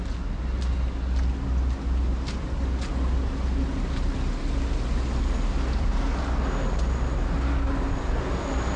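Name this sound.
background noise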